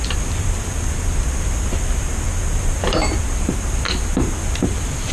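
A few small clicks and knocks from hand tools and parts being worked on a 66cc motorized bike engine's crankcase, a short cluster a little past two and a half seconds in and the loudest about four seconds in, over a low steady hum.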